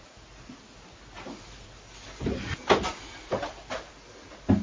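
Chipboard panels bumping and knocking against each other as a panel is fitted into a wooden cabinet box: a handful of short, dull wooden knocks in the second half, two of them louder than the rest.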